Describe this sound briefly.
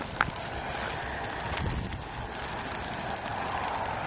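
Grass and brush fire crackling with scattered sharp snaps over a steady rushing of wind on the microphone.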